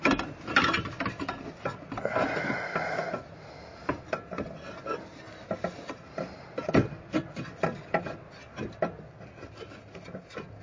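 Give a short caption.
Metal parts scraping, rubbing and clinking irregularly as a replacement fan clutch is worked into place on the engine's water pump pulley by hand, with a few sharp knocks.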